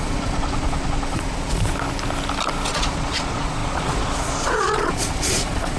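Domestic cat purring close to the microphone, with a few light clicks and rustles as she moves into the cardboard box, and a short cat call about four and a half seconds in.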